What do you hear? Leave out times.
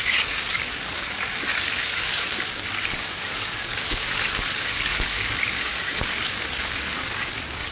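Batter-coated tomato slices (tomato bhajia) deep-frying in a large kadhai of hot oil: a steady sizzling crackle with a few sharp clicks.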